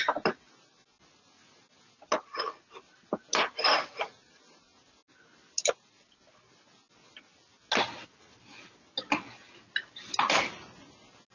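Sparse faint clicks and small taps, about a dozen at irregular intervals, over a near-silent open line.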